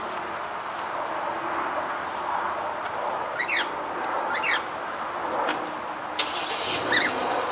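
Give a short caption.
Pickup truck engine running steadily and faintly, with a few short rising bird chirps over it.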